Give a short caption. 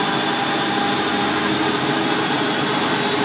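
Bosch WFF2000 washing machine spinning up on its final spin, the drum motor's whine rising steadily in pitch as it climbs toward 1000 rpm.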